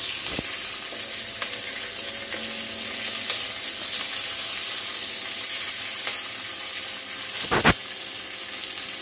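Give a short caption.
Chopped onion, capsicum and green chilli sizzling on high flame in a metal kadai, stirred continuously with a metal spatula that scrapes against the pan.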